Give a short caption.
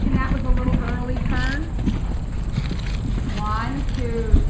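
Horse's hoofbeats cantering on a sand arena's footing, a run of soft irregular thuds as it goes around the jump course.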